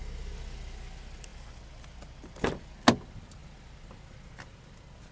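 A 2012 Chevrolet Traverse's side door being handled: two sharp knocks about half a second apart, the second and louder being the door clunking shut.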